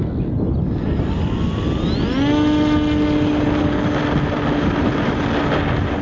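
Electric motor and propeller of an RC model plane spinning up with a rising whine, then running at a steady pitch for the take-off run. Wind rumbles on the microphone throughout.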